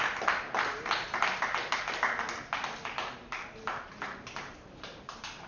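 Audience clapping, a dense run of irregular claps that thins out and fades over the last couple of seconds.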